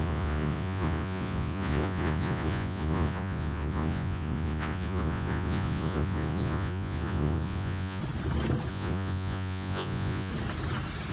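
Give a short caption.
A car driving along a rough rural road, heard from inside: steady engine and road noise with scattered small knocks and rattles from the bumps.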